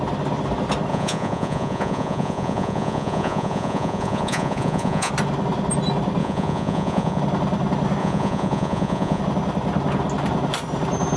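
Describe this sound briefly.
Automatic mold-conveyor machine for small filled breads running.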